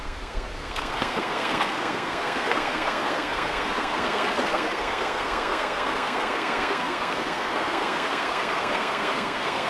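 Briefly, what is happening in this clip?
Creek water running over rocks in a shallow riffle: a steady, even rush.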